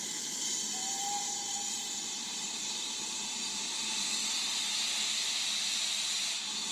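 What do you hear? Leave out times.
BR Standard Class 9F steam locomotive 92212 passing close by, with steam escaping in a steady, loud hiss.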